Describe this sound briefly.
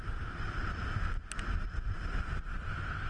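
Steady wind rush over an action camera's microphone at skiing speed, with a heavy low rumble, mixed with the hiss of skis sliding on packed snow.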